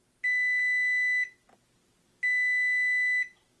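GE Profile range's kitchen timer going off as it runs down to zero: two long beeps of about a second each, two seconds apart, on one steady high tone.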